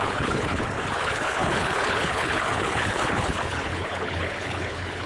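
Steady wash of river water running along the side of a moving houseboat's hull, with a low hum underneath from about halfway through.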